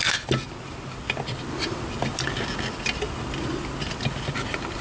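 Handling of a Mercury sewing-machine foot pedal's metal housing and plastic carbon-pile unit: one sharp click a moment in, a smaller click just after, then faint scattered ticks and taps as the parts are pressed and shifted into line.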